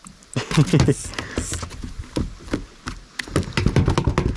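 Irregular knocks and taps, a scatter of short hard hits on and around a small fishing boat.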